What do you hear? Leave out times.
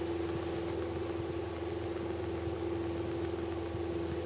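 Cessna 172's piston engine and propeller at take-off power during the initial climb, a steady, unchanging drone heard inside the cabin.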